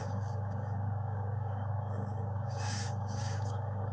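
A graphite pencil scratching on paper along a plastic ruler in a few short strokes, over a steady low hum.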